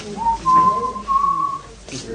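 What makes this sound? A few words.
whistling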